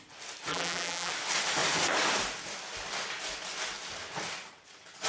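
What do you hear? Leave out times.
Fabric cat play tunnel rustling and crinkling as a cat scrambles inside it and shoves it across the floor.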